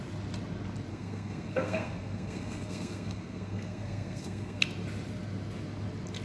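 Soft handling sounds as a gloved hand moves cut cucumber sticks between a steel bowl and a glass bowl, over a steady low hum: a short scrape about one and a half seconds in and one sharp click about four and a half seconds in.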